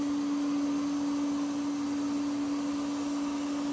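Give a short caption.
Ecovacs Deebot OZMO T8+ robot vacuum running: a steady low motor hum over the rush of suction. Its loudness swells and dips as it works over the carpet.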